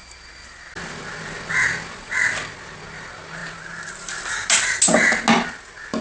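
Crows cawing faintly in the background, two short caws about two seconds in. Later, a few sharp clicks and rustles from handling a measuring tape and cloth on the table, louder than the caws.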